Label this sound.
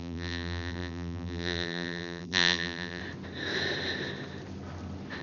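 breathing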